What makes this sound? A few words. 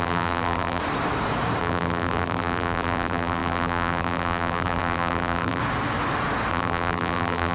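bird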